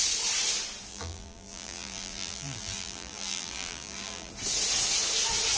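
Loud, high hiss of escaping steam that drops away for about four seconds and comes back strongly near the end, with a faint steady hum underneath.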